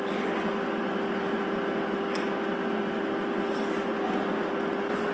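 A steady mechanical hum with one held tone, like a motor or fan running, unchanging throughout apart from a slight shift in the tone near the end.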